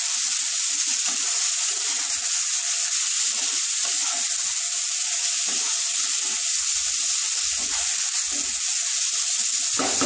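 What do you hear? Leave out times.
Drumsticks and potato slices frying in oil in a non-stick pan, a steady sizzle, while a wooden spatula stirs and scrapes through them.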